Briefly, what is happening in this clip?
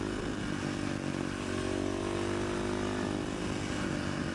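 KTM 500 EXC single-cylinder four-stroke engine revving hard through an FMF exhaust with the dB killer removed. The engine note climbs and drops over and over as the bike accelerates out of bends and slows into them.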